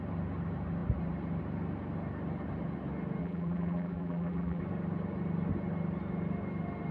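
Heavy diesel engines of a truck-mounted concrete boom pump and a transit mixer running during a pour, a steady low drone. A single sharp knock sounds about a second in.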